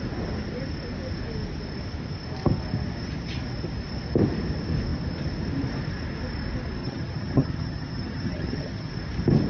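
Distant fireworks shells bursting: four sharp booms a couple of seconds apart, with a few fainter pops between them, over a steady high trill of crickets.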